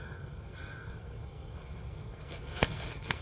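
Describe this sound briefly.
Wild turkey gobbling.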